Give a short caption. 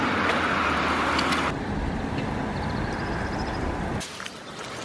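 City street ambience.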